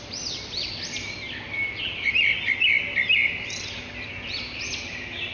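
A chorus of small birds chirping and twittering, many short calls overlapping, busiest and loudest around the middle.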